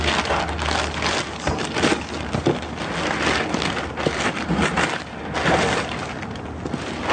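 Thin plastic mailer bag crinkling and rustling in irregular bursts, with small clicks and crackles, as it is handled and opened.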